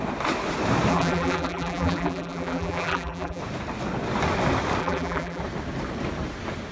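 Wind buffeting the microphone in swells, with the rustle of the plastic roof tarp sheeting stretched over the battens.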